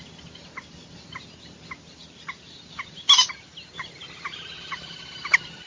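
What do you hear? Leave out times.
Common moorhen calling: sharp, abrupt call notes mixed with rattling trilled series.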